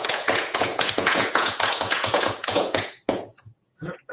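A small group clapping for about three seconds, then dying away.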